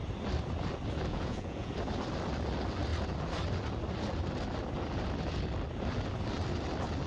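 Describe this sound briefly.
Passenger train running along the track, heard from an open carriage window, with wind buffeting the microphone.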